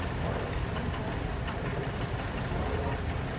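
International Harvester tractor engine running steadily at low speed with an even, low throb.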